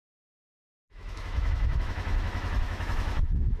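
Wind buffeting the microphone: a loud, gusty low rumble with a hiss over it that stops about three and a half seconds in. The rumble starts after about a second of silence.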